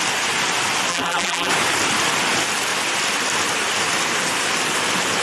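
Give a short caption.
Water and fish fry being poured from buckets and a plastic crate into a pond: a steady splashing rush of water.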